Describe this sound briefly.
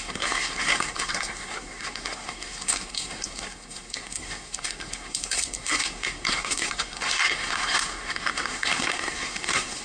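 Cardboard box insert and clear plastic packaging being handled by hand: irregular crinkling, rustling and tearing, with scattered sharp clicks as the doll is freed from its plastic tabs and ties.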